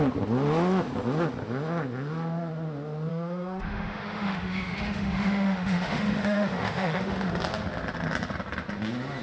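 A Skoda Fabia Rally2 rally car's engine passes close through a hairpin, its pitch swinging down and up several times with lifts and gear changes. About three and a half seconds in, the sound cuts abruptly to another rally car's engine held at a steadier high pitch.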